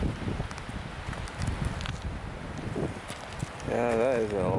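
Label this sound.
wind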